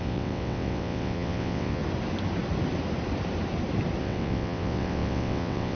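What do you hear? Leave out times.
Steady rushing of the river through the Gornerschlucht gorge, an even roar of white water.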